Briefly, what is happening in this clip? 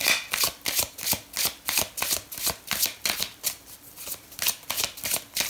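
A deck of cards being shuffled by hand.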